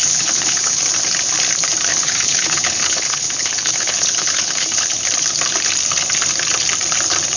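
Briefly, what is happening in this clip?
Hot oil sizzling and crackling steadily as floured pieces of meat deep-fry in a pan.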